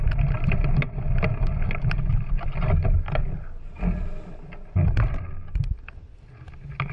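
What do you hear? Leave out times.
A small engine running as it travels over a rough dirt track, with frequent rattles and knocks from the bumps.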